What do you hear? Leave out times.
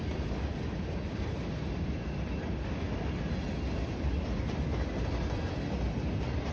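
Freight train cars rolling past close by: a steady, loud rumble of steel wheels on the rails, with wheel clacks over the rail joints.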